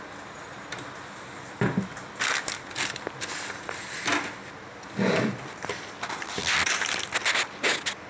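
A single knock as the hard plastic camera housing is set down on a desk, then a run of crinkling and rustling as plastic bags and a paper manual are handled and shuffled about.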